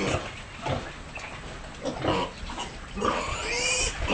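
Piglet grunting in short bursts, then giving a longer squeal about three seconds in, while it is held up by its hind legs for an injection.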